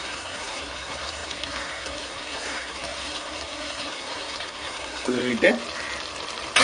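Vegetable biryani simmering in a pot on low heat, a soft steady bubbling hiss. Near the end a sharp clank.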